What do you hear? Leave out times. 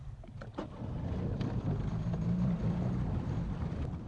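2002 Sea-Doo GTI's two-stroke engine pulling away.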